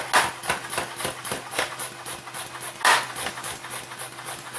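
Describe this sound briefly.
Hand air pump being worked in quick, even strokes to build pressure in place of a compressor, with a few sharp knocks.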